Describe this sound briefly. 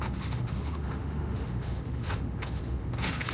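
Cardboard packaging and a paper leaflet of an Apple Watch band being handled: irregular rustling, sliding and light taps as the card sleeve is opened and the leaflet is flipped.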